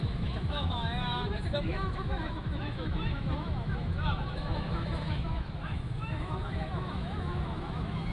Zhenbei St., Qingshui Dist. - vendors selling sound
Market vendors selling sound
Taichung City, Taiwan